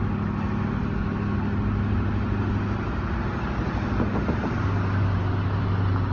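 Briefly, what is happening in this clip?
Downtown street traffic: a steady low engine hum from vehicles, under a continuous wash of road noise.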